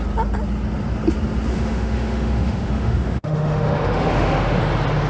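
Engines of a military vehicle convoy driving on a dirt road: a steady low drone. It drops out for an instant a little past halfway, then comes back as a fuller, even hum.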